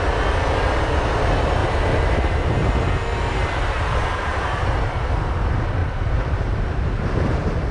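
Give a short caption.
Wind buffeting the microphone over the low rumble of a car on the road.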